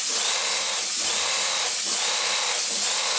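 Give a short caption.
Wagner Control Pro 250M airless paint sprayer spraying paint through its gun tip.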